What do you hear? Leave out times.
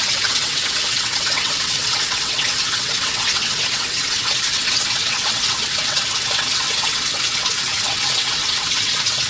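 Steady, even rushing noise like running water, with a few faint ticks.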